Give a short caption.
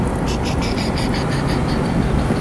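Car engine and road noise heard from inside the cabin, a steady low rumble.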